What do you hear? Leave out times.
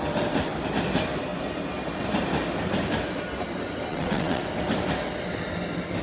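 Passenger train cars rolling steadily past close by, with steel wheels clicking over the rail joints in repeated clusters over a continuous rumble.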